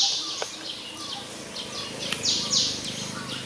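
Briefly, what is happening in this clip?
Outdoor ambience of short, high chirps repeated irregularly.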